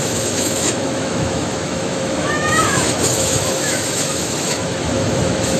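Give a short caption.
Stick (arc) welding.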